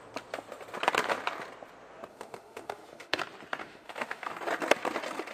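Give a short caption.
A skateboard being flipped and slid along a wooden-slatted bench ledge during darkslide attempts. Its wheels roll over the paving stones and the board scrapes on the wood, with sharp clacks and slaps as it hits the ledge and the ground, coming in several bursts with quieter gaps between.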